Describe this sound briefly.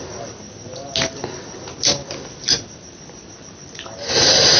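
Close-up eating sounds of hand-eaten biryani.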